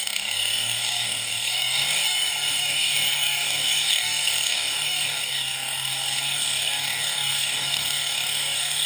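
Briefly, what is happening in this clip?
Chainsaw running hard as it cuts through thick lake ice.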